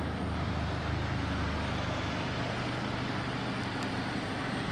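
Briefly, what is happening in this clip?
Heavy diesel engines of an excavator and a dump truck running during loading, a steady loud drone whose low engine note shifts in pitch several times as the machine works.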